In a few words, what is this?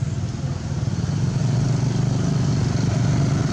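engine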